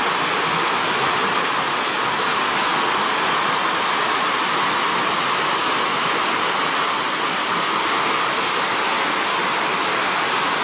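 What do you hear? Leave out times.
Heavy hailstorm: hail and rain pelting down in a dense, steady rush of noise.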